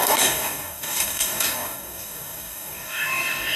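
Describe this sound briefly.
Thick cardboard flaps of a lift-the-flap board book being handled: a few soft clicks and rustles.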